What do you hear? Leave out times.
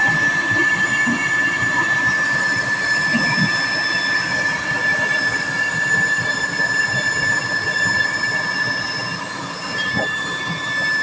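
Used-oil burner stove running with a small single-fan electric blower forcing air into it: a steady high whine from the fan over the hiss of the forced-air flame.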